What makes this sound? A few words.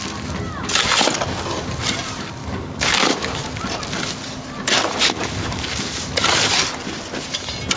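truck engine; shovel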